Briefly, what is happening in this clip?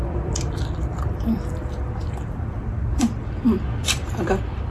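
Close-up sounds of a person chewing food.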